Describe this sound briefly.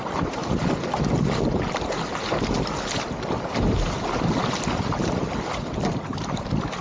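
Water sloshing and splashing along a sea kayak's hull as paddle blades dip in and pull through, in irregular surges, with wind buffeting the microphone as a low rumble.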